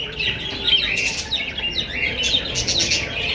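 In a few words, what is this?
parrot flock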